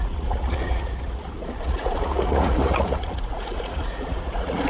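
Wind noise on the microphone, a steady low rumble, over sea water washing against the rocks.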